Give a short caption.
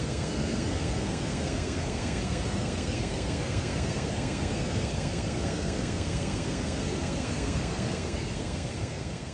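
Water discharging through a dam's open gates and churning into the channel below.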